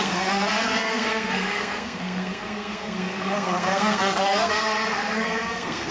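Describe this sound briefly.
Racing kart engine running hard as the kart drives past.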